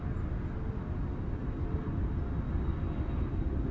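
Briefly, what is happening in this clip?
Airplane flying overhead: a steady low rumble of engine noise that slowly grows louder.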